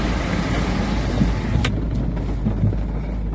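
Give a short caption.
Steady rushing noise of heavy rain and a fast, muddy floodwater torrent.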